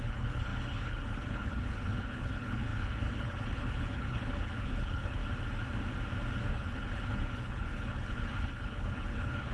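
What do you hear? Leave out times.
Air Tractor 502XP's PT6A turboprop engine and propeller running steadily in flight, heard from inside the cockpit.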